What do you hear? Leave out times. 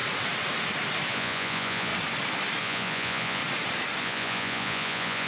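A rain-swollen river in flood, its brown water rushing steadily past bridge piers and pouring over the bank edge. It makes a loud, continuous rush of water.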